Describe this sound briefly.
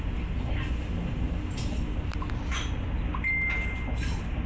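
Steady low rumble of a moving passenger train heard from inside the carriage.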